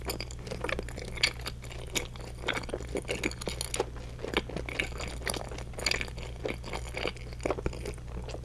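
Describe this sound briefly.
Chewing and biting of a Trolli Planet Gummi, a gummy shell with a red liquid filling: wet mouth sounds with many short sharp clicks.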